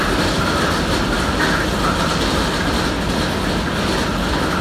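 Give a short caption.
Hailstorm: hail and heavy rain pelting down steadily, a dense continuous clatter of many small impacts.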